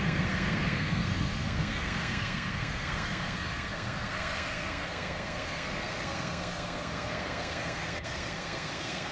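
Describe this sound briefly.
Airliner engines running on the runway.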